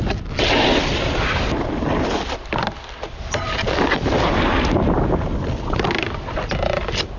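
Snowboard sliding and scraping over snow while riding, with wind rumbling on the microphone and a few sharp scrapes and knocks; the noise dips briefly about three seconds in.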